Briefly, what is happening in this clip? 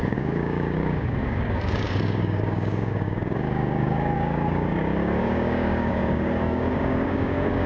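Racing ride-on lawn mower's engine heard on board at full race pace, revving up in long rising sweeps along the straights and dropping back off into the corners.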